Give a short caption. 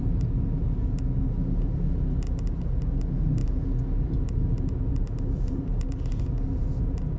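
Steady low rumble of a car's engine and road noise heard inside the moving car's cabin, with a faint steady hum and a few faint ticks.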